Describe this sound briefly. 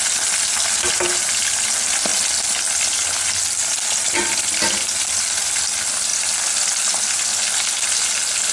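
Vegetables stir-frying in hot oil in an aluminium karahi: a steady sizzle.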